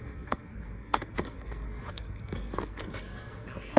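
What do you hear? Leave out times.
Hands handling a foam clamshell takeout container and a plastic bag: scattered clicks and crackles.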